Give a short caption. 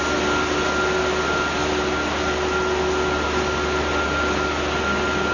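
Plastic pipe extrusion line running in a factory hall: a steady machine hum with a few constant tones over a low rumble.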